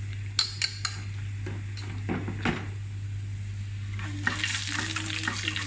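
A utensil clinks against a cooking pot a few times. From about four and a half seconds in, chopped garlic and chili sizzle and crackle in hot oil in a frying pan as they are stirred with chopsticks. A steady low hum runs underneath.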